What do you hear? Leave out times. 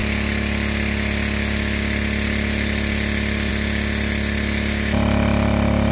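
Small engine-driven water pump running steadily, pumping water out of a pond through its suction hose.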